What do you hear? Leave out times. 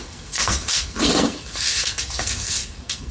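Steel trowel scraping and patting wet cement mortar onto a wire-mesh form, in irregular strokes and scrapes.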